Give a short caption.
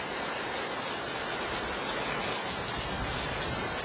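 Steady rain falling and splashing on the street, an even unbroken hiss.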